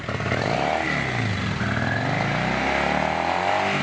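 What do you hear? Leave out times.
Stock Kawasaki Vulcan 800 V-twin running through its original baffled exhaust, revved up and down repeatedly so the engine note rises and falls again and again.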